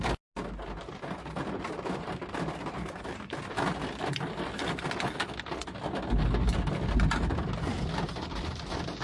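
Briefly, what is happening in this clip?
Rain pattering on a car's windshield and roof, heard from inside the car as a steady hiss full of small drop taps.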